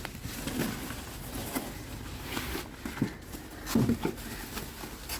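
Handling noises from items being taken out of a scooter's plastic under-seat storage compartment: a few light knocks, the sharpest about four seconds in, with soft rustling.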